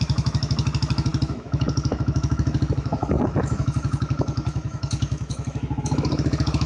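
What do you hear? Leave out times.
Royal Enfield Bullet single-cylinder engine running under way at a steady exhaust beat.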